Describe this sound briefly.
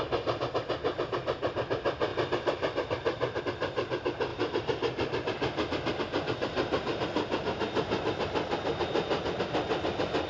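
Narrow-gauge 2-8-2 Mikado steam locomotive working hard, its exhaust beating in rapid, steady chuffs that grow steadily louder as it approaches.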